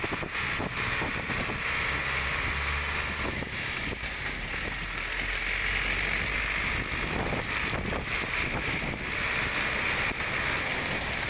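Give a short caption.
A truck running down the road, its engine and road noise heard from its open cargo bed.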